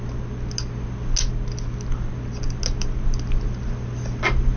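Small sharp clicks and snaps at irregular intervals as support material is picked and cut out from inside a 3D-printed plastic part with a hand tool, over a steady low hum.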